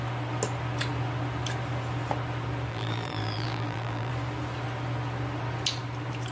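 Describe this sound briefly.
Close-up eating sounds from chewing tough stewed okra: a few scattered wet mouth smacks and clicks over a steady low hum.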